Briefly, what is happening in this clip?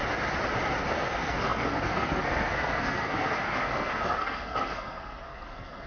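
Electric-hauled freight train of hopper wagons passing, its wheels clattering over the rails with a steady high wheel squeal.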